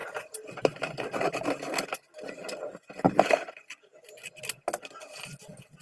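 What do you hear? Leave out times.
A sheet of thin cardboard being handled and rolled into a tube by hand.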